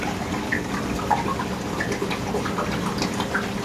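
Reef aquarium water trickling and dripping, with irregular small splashes over a faint steady hum from the tank's equipment.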